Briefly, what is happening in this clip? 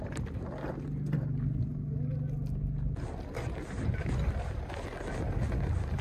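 Outdoor background chatter of a crowd of people talking in the distance.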